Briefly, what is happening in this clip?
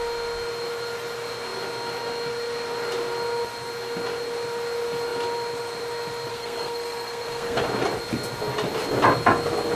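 A steady hum with one held tone.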